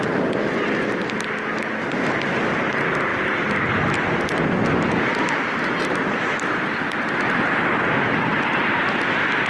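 A steady rushing noise that swells a little about halfway through and again near the end, with faint voices and a few sharp ticks over it.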